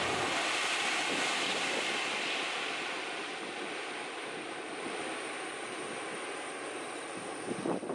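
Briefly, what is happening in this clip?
Rushing roar of a Shinkansen high-speed train running out of sight.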